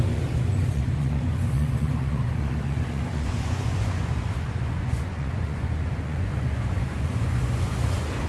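Wind buffeting the microphone, with a steady low motor hum under it that fades out about halfway through.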